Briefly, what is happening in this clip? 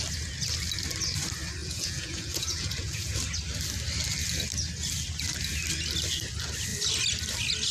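Dumba sheep tearing and chewing grass close by: a steady run of soft, crisp crunching clicks.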